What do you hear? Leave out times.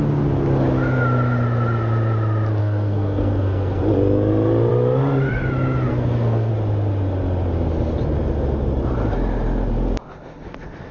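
Suzuki Hayabusa's inline-four engine running on the road, its pitch sinking slowly as the rider eases off.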